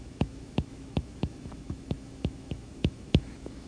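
Stylus tapping on an iPad's glass screen during handwriting: short clicks about three times a second, over a faint steady hum.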